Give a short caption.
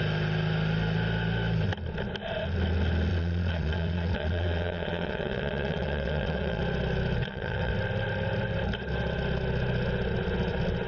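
BMW R 1150 GS's air/oil-cooled flat-twin boxer engine running under way, heard close up with wind and road noise. The engine note rises and falls with the throttle, with a few short breaks in it.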